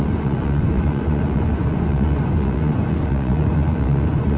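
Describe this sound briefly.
Steady cabin noise of a Boeing 737 MAX 8-200 airliner in flight: a constant rumble of engines and rushing air.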